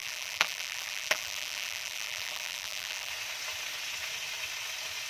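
Chicken pieces sizzling steadily in a non-stick grill pan over a wood fire, with two sharp pops a little over half a second in, under a second apart.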